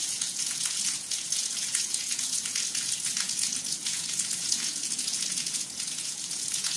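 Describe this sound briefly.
Steady rain falling: a dense, even hiss of drops speckled with many small ticks.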